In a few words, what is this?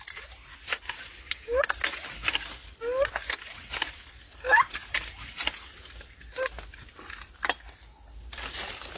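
footsteps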